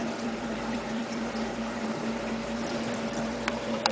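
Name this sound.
water pump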